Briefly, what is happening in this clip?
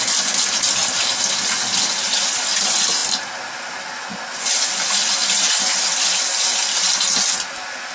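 Kitchen tap running while hands are washed under it, in two spells.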